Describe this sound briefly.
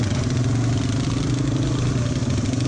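ATV engine running steadily at low trail speed, a constant low drone.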